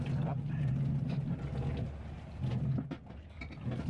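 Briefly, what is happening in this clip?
Tap water running into a stainless-steel sink as vegetables are rinsed under it by hand, with splashing and light knocks, over a steady low drone.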